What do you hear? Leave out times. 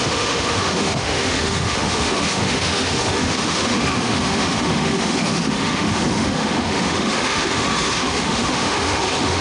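Steam locomotive running along the line, heard from its footplate: a steady, continuous running noise of the engine and the wheels on the rails.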